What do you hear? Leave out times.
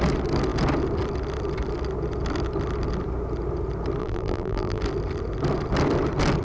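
A motor vehicle running steadily as it travels along a rough dirt road, with occasional knocks and jolts from the bumpy surface.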